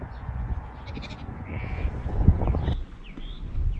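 Sheep bleating, a short call about a second in, over a low rumbling outdoor background. About three seconds in the sound cuts to a quieter background with a few short chirps.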